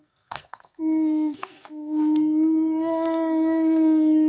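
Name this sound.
child humming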